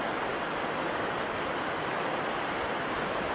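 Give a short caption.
Shallow river rushing over rocks and riffles: a steady, even rush of flowing water.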